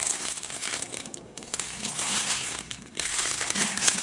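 Thin plastic bags of diamond-painting drills and clear plastic wrapping crinkling as they are handled and shuffled, a dense crackle that dips briefly about one and a half seconds in and again about three seconds in.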